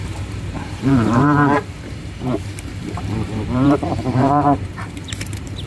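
Canada geese calling close by: two longer calls with a wavering pitch, one about a second in and one near four seconds, with a short call between.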